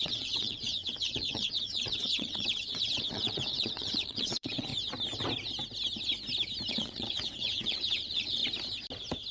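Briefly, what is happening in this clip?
A large brood of young chicks peeping all together, many short high-pitched cheeps overlapping into one continuous chorus.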